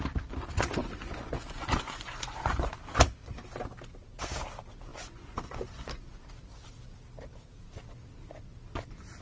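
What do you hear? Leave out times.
Paper rustling and notebook handling.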